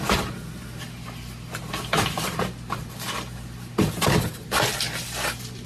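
Scattered rustles and light knocks of items being handled and moved about in a beauty subscription box, with the loudest knock about four seconds in.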